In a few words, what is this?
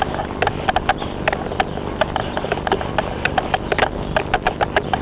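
handling noise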